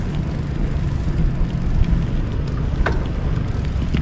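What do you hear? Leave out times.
Wind buffeting the microphone over the rumble of bicycle tyres rolling on a concrete road.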